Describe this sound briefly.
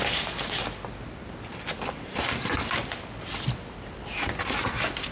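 Vintage paper pages of a handmade layered junk journal being turned and handled, with tucked-in cards and tags, rustling and crinkling in bursts with short pauses between.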